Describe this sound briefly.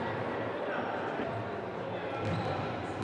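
Futsal being played in a large sports hall with a strong echo: an indistinct steady hubbub of players' and onlookers' voices.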